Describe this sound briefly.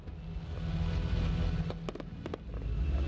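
Aerial fireworks shells bursting.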